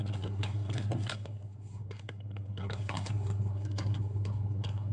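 Pickup truck engine idling, a steady low hum, with scattered metallic clicks and rattles over it.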